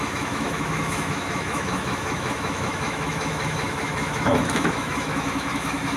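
An engine idling steadily, with a sudden loud knock about two-thirds of the way through, followed shortly by a softer one.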